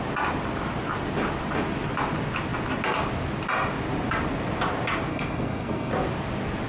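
Tiny lid screw on the side of a rackmount server case being turned out by hand, giving a run of small, irregular clicks and ticks, the sharpest about three and a half seconds in.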